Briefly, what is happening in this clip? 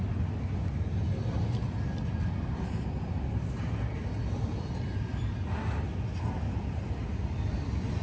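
Intermodal freight train rolling past, a steady low rumble with a few faint clicks.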